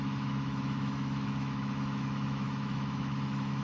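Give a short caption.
A sailboat's inboard engine running steadily, giving a constant low hum whose pitch does not change.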